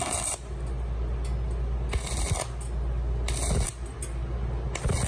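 Stick (MMA) arc welding at low current, about 14 amps, on thin sheet steel: the arc crackles and hisses in four short bursts of about half a second each as it is struck and broken again, stitching the thin metal.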